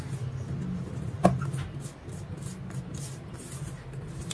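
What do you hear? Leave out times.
Silicone spatula scraping and folding thick cake batter against a stainless steel bowl in repeated strokes.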